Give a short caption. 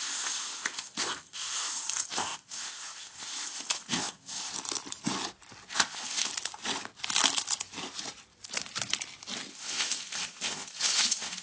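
Hands working slime: wet, sticky pops and clicks as a runny slime is poked and pulled.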